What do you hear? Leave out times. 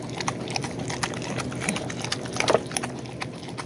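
A dog eating rice and chicken mush from a bowl: steady chewing with many irregular sharp clicks throughout.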